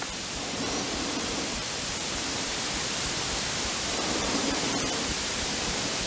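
Steady hiss of static noise, even across the range from low to high, with a faint hum that fades in and out.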